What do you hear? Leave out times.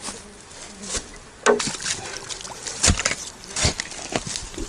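Shovel striking earth and stones in a series of sharp knocks.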